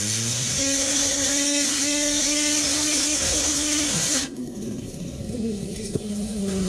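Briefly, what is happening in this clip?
Compressed-air blow gun hissing as it blasts a fidget spinner up to speed.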